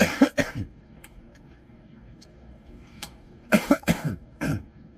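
A man coughing: a quick pair of coughs at the start, then a run of about four coughs a little before four seconds in.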